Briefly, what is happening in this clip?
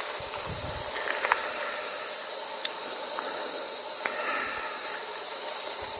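Insects trilling in one steady, high-pitched chorus, with a few faint short chirps underneath.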